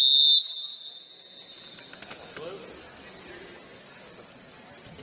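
Referee's whistle: one short, loud, high-pitched blast lasting under a second at the very start, stopping the wrestling action.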